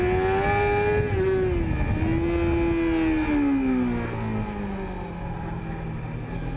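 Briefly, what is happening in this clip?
Sport motorcycle engine at speed, with wind rushing past the bike.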